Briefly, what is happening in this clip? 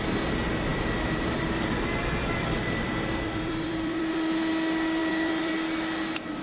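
Water-damage drying equipment, air movers and dehumidifiers, running with a loud steady fan rush and motor hum and whine.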